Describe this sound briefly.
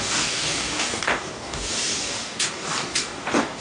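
Rustling and rubbing of a large diamond-painting canvas sheet as hands shift and smooth it flat.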